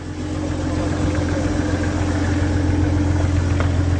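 Nissan Patrol 4x4 engine idling steadily, an even low drone with no revving.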